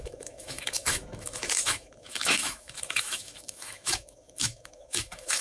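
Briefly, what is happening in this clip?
Glossy slime being kneaded, squeezed and stretched by hand.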